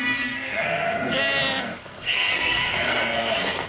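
Sheep bleating: about three long calls, one after another.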